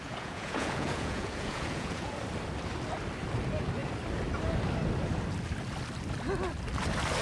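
Wind buffeting the microphone over choppy sea waves, growing louder near the end.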